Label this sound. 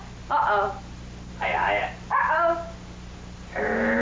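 voices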